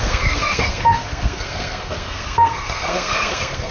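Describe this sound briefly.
1:10 electric four-wheel-drive buggies running on an off-road track, a faint wavering motor whine under background noise.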